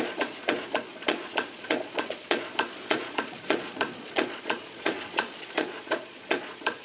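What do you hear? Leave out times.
Vintage Doll tinplate live-steam engine running, with a steady rapid hiss and chuff of steam.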